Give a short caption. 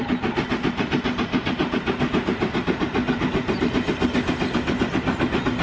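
BR Standard Class 4 4-6-0 steam locomotive working a loaded train past at speed, its exhaust beating rapidly over the clatter of the coaches on the rails.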